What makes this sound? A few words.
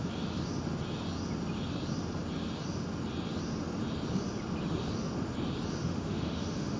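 insect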